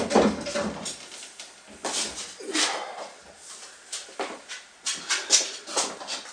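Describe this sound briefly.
Irregular knocks, clunks and scraping handling noise as the GT40 spider body section is lifted off the chassis by one person, with a couple of short pauses.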